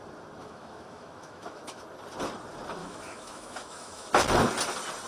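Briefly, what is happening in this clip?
Steady road and engine noise inside a heavy vehicle's cab.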